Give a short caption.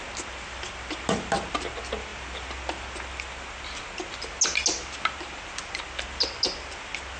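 Newborn baby monkey whimpering for milk in short, high-pitched squeaks that come in scattered clusters, mixed with a few sharp clicks.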